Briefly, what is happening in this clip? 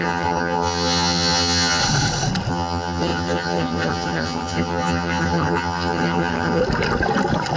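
Scuba diver breathing through a regulator underwater.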